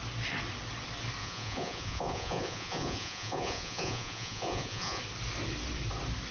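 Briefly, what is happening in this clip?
Ladle stirring and scraping in a wok of frying food, with irregular knocks of the ladle against the pan over a steady sizzle.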